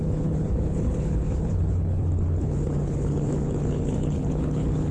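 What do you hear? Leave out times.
Yamaha MT-07's 689 cc parallel-twin engine running under way in fifth gear, its note holding steady with gentle dips and rises as the throttle is eased and opened.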